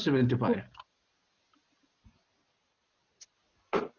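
A man's voice speaking for about a second, then near silence until speech starts again right at the end, preceded by a short sharp click.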